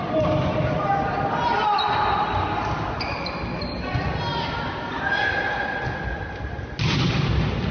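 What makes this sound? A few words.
volleyball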